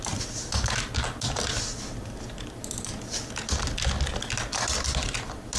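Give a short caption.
Typing on a computer keyboard: irregular keystroke clicks in three main runs with scattered single taps between, over a faint steady low hum.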